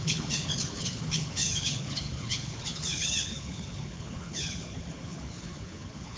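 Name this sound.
animal calls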